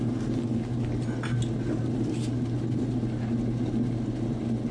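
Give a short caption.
Light clinks and knocks of a utensil and an enamelled cast-iron pot lid over a steady low hum.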